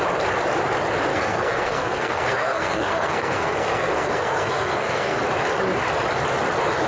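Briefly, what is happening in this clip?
Shallow river flowing fast over a stony bed, a steady rushing of water.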